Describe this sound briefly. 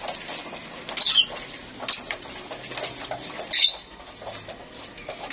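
Small cage birds in an aviary chirping: about eight short, high calls, each falling in pitch, at irregular intervals.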